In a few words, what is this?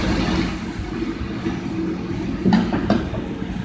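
pouring and sizzling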